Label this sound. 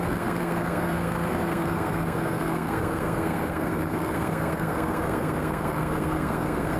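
model aircraft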